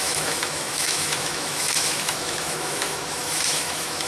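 Steam iron sliding over baking paper as it fuses Pyssla plastic beads: a low, steady rustling with a few faint scuffs.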